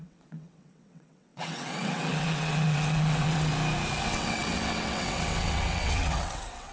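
A few light clicks, then an electric fillet knife switches on about one and a half seconds in and runs steadily with a low hum and a high whine as its blades cut between a white bass fillet and its skin. It dies away gradually over the last two seconds.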